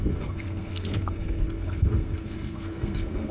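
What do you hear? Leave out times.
Kayak on open water: wind rumble on the microphone and water against the hull.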